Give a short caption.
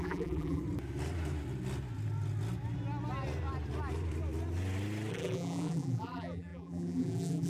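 Chevrolet Chevette's four-cylinder engine revving hard, its pitch climbing and falling several times as the rear-drive car struggles for grip and spins its wheels on dry grass.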